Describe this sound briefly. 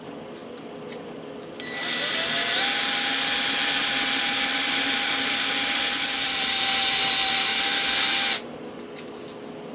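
Electric drill boring holes into a concrete statue leg to take reinforcing pins.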